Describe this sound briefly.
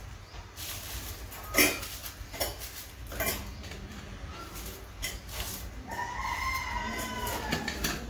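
Crisp toast being snapped by hand and dropped into a stainless-steel mixer-grinder jar: faint scattered cracks and taps.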